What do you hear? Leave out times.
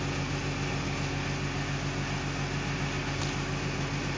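Ambrich modular wall switch's rocker flicked on and off.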